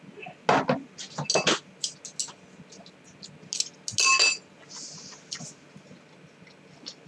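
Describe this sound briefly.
Beer glass knocking and clinking on a table.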